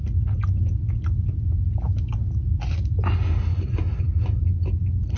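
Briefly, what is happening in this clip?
A person chewing French toast sticks close to the microphone, with many quick wet mouth clicks, over a steady low hum.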